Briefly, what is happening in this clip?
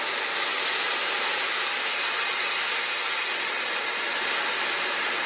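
Liquid-oxygen tanker truck venting cold oxygen gas: a loud, steady hiss of gas rushing out through its valves and pipework, which are frosted over from the liquid oxygen.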